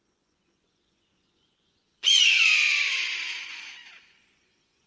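One loud, piercing eagle scream about halfway through that glides down in pitch and trails off over about two seconds.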